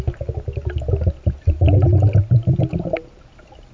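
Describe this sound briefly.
Heard underwater.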